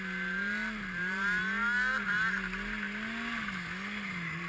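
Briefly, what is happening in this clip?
Turbocharged snowmobile engine under throttle, its pitch rising and falling over and over as the rider works the throttle.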